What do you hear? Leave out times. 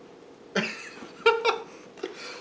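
Australian Terrier puppy giving a run of short, sharp huffs and yips.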